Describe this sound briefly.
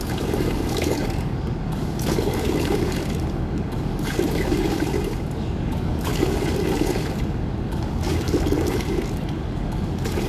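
Two-nozzle electric liquid filling machine running in automatic mode.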